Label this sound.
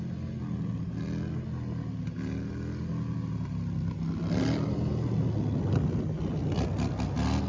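motorcycle engine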